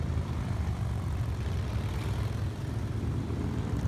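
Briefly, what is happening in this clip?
A long line of motorcycles riding past one after another, their engines running together in a continuous deep rumble.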